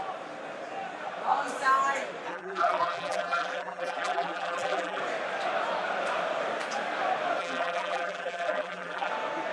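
Crowd at a football match: a steady babble of many voices, with a nearer voice briefly rising above it about one and a half seconds in and again near the end.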